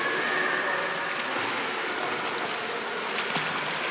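Swim fins kicking and splashing at the surface of a swimming pool, a steady rushing wash of water.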